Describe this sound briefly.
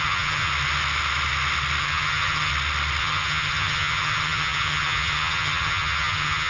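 Pipistrel Virus ultralight aircraft in flight: a steady engine and propeller drone under wind rushing over the tail-mounted camera.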